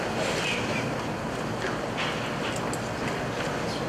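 Steady room noise, a constant hiss, with faint, distant talking off the microphone and a few light clicks.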